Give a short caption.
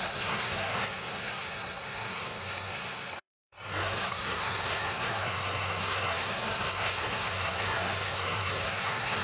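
Italian-made bottling-line machinery running with a steady mechanical drone and a high whine.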